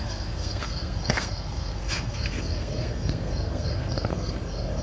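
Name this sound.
outdoor ambience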